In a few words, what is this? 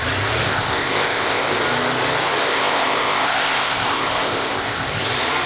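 van engine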